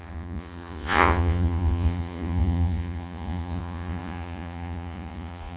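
Vehicle engines running with a steady low rumble, and a brief rush of noise about half a second in.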